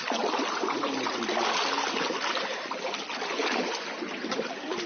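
Lake water splashing and lapping in the shallows: a steady wash with a dense patter of small splashes.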